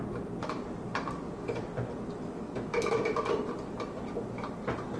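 Lens being fitted and turned onto a Mamiya M645 1000s medium-format camera body: a string of small clicks and ticks from the metal mount and handling, busiest about three seconds in.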